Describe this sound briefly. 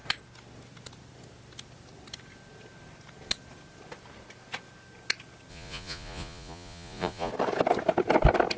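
Small metal door-latch parts (racks, rods and pins) clicking and clattering against a fiberglass door as they are worked by hand.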